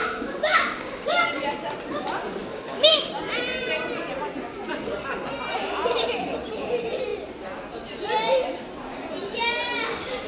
Leuven, Belgique - Commercial artery
People discussing on the main commercial artery, children running and screaming.
Leuven, Belgium, 13 October 2018